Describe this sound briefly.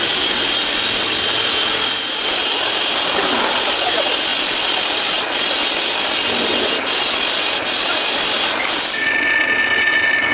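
Metal lathe running with a cutting tool facing and turning a metal flange held in a four-jaw chuck.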